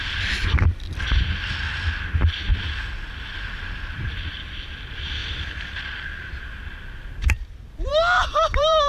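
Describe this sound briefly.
Steady wind rush over a helmet camera during a parachute descent, with a few knocks.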